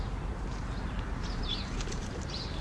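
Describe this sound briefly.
Flock of California quail and sparrows feeding at close range, giving many short, high chirps scattered throughout, over a steady low rumble.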